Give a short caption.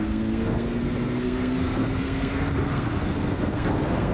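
Motorcycle engine accelerating.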